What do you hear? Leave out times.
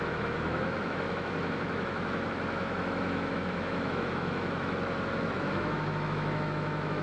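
Kubota MX 5400 tractor's four-cylinder diesel engine running steadily under work while grading.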